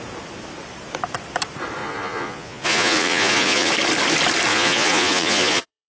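A small creek trickling and babbling over its bed, starting suddenly about two and a half seconds in and cutting off abruptly near the end. Before it comes quieter outdoor hiss with a few faint clicks.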